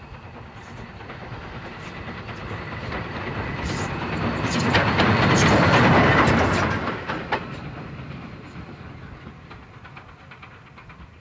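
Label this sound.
steam locomotive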